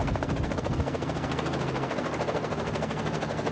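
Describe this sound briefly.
Small helicopter's rotor beating in rapid pulses over its running engine as it comes in and lands.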